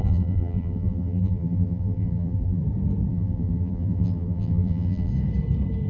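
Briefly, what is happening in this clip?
Bombardier Class 387 Electrostar electric train braking into a station.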